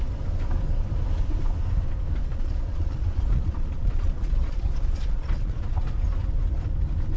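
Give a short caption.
Hymer MLT 580 4x4 camper van driving slowly on a dirt road, heard from inside the cab: a steady low rumble of engine and tyres on the rough surface, with occasional rattles and knocks from the body.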